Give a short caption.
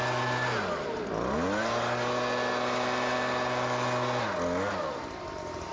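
Hustler Trimstar 52-inch walk-behind mower's engine running steadily, its pitch dipping sharply and climbing back up several times.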